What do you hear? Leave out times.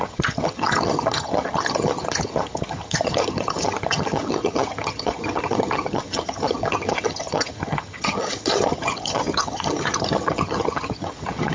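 Close-miked eating of Chapagetti noodles with fried eggs: steady wet chewing and sticky mouth clicks.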